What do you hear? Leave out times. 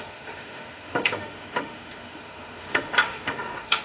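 Metal clamp being set and tightened on steel plate and angle.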